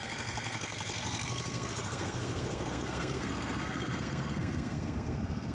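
Two-wheeler's engine running steadily under road noise, heard from the rider's seat while moving along the road.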